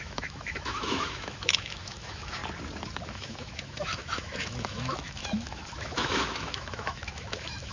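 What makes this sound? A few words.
waterfowl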